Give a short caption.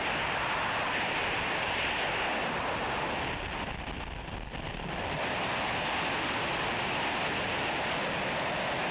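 Freefall wind rushing loudly over an action camera's microphone during a skydive, with the tone shifting several times as the airflow over the falling jumper changes.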